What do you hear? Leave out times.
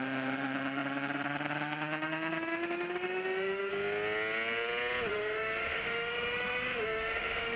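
Yamaha R6 sport bike's inline-four engine at racing revs on track.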